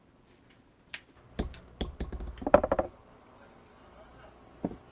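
A quick run of sharp clicks and light knocks from about one to three seconds in, then a single click near the end: small kitchen utensils and a phone being handled while cooking.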